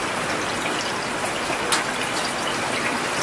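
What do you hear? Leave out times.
Steady rain falling, an even hiss with scattered louder drop ticks.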